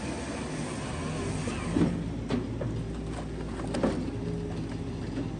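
Timberwolf Pro HD XL firewood processor running steadily, its engine and hydraulics humming, with three sharp knocks in the middle as split firewood drops from the wedge onto the integrated conveyor.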